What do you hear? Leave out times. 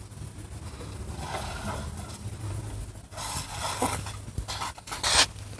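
A child's balance bike rolling down a gangway and across a concrete pontoon deck.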